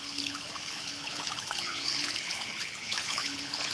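Heavy rain falling: a steady hiss of water dotted with the ticks of individual drops.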